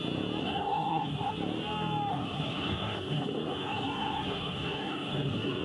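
A group of men shouting slogans together in a series of short rising-and-falling calls, over a continuous high-pitched tone.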